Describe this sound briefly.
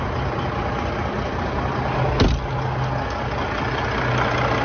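Warmed-up 12.7-litre Detroit Series 60 diesel idling steadily. It is heard first as a low hum from inside the truck's cab.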